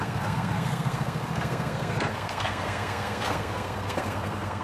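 Small motorcycle engines idling with a steady low putter, with a few light clicks over it.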